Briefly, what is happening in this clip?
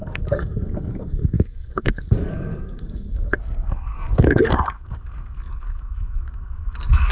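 Sea water sloshing and gurgling around a diver's camera at the surface and underwater, over a steady low rumble, with several loud bursts of splashing and bubbling.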